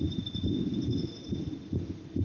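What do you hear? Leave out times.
A boy's heartbeat picked up by a cup-shaped chest microphone pressed over the heart after exercise: a quick, even run of low thumps.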